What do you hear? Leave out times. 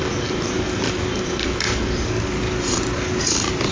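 A tape-wrapped cardboard shipping box being cut open with a small blade: scattered scrapes, rustles and short tearing sounds as the tape and flaps are cut and pulled back, over a faint steady hum.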